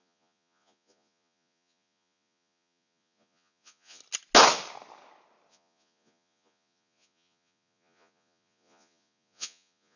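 A single pistol shot from a .40-calibre Sig Pro 2340, loud and sharp with a fading tail of about a second, about halfway through, with a few light clicks just before it. One short sharp knock near the end.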